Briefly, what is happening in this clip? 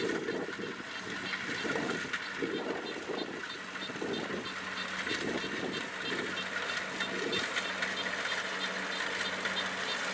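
Kubota DC70 rice combine harvester running as it cuts.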